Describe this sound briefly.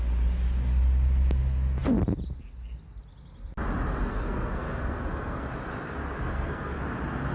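Passing road traffic.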